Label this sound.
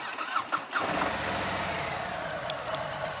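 motorcycle engine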